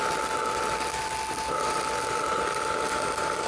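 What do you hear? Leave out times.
Steady crackling of a 6010 stick-welding arc running an open root pass up a small steel pipe, a sound the welder took to mean the root went in well.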